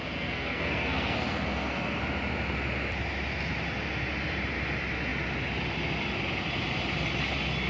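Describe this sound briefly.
Roadside highway ambience: traffic passing.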